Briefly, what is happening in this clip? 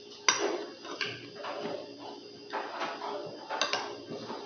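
A metal fork clinking and scraping against a glass plate as food is scooped up: a handful of sharp, ringing clinks.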